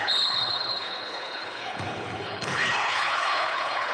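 A referee's whistle blows one short blast near the start, then about a second and a half later a futsal ball is kicked with a thump and a sharper second impact follows as the shot reaches the goal. Voices echo around the sports hall throughout and grow louder after the shot.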